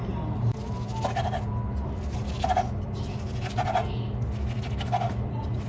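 Chef's knife slicing through a roll of kimbap onto a wooden cutting board: about five cuts a little over a second apart, each a crisp crunch through the seaweed wrap ending in a short knock on the board, over a steady low hum.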